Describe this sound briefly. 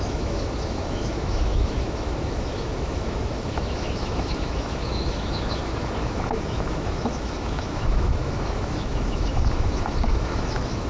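Spinning reel being cranked slowly to work a lure, a faint steady whir, with a few sharp single clicks.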